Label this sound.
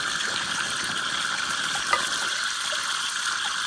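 running water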